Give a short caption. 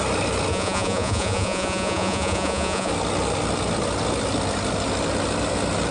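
Tractor engine sound running steadily.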